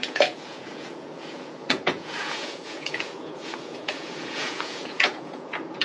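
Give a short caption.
Camp mugs, lids and small containers being picked up and set down on a folding camp table: a string of sharp clacks and knocks at irregular intervals, with rustling in between.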